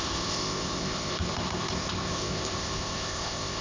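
Microwave oven running: a steady electrical hum, with a few faint ticks about halfway through.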